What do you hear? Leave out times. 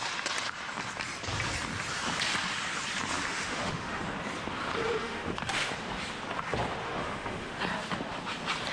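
Ice hockey play: skate blades scraping and carving on the ice, with many sharp clacks of sticks and puck and occasional thuds.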